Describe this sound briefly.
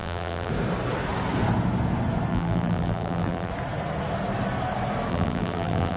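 Canal water taxi's engine running loud and steady while the boat is under way. A thin high whine wavers up and down above it.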